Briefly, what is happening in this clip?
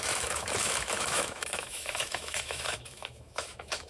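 Plastic delivery bag crinkling as it is cut open with scissors and pulled apart by hand.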